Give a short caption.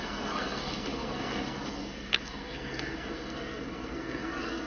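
Steady low rumble of distant motor traffic, with an engine drone holding a few steady tones, and a few sharp clicks.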